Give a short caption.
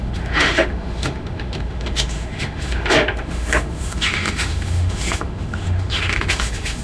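A plastic CD jewel case and its paper booklet being handled: scattered light scrapes, clicks and rustles, with a faint steady low hum underneath.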